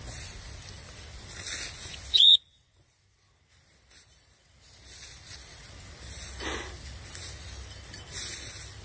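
Footsteps swishing through tall dry grass, with a brief loud high-pitched sound about two and a half seconds in, after which the sound cuts out completely for about two and a half seconds before the swishing resumes.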